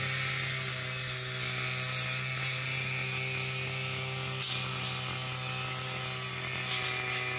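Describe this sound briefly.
A steady low hum with a stack of even overtones, like an electrical or small-motor drone.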